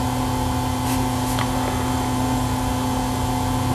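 Low, steady electrical hum, with a couple of faint light clicks about a second and one and a half seconds in.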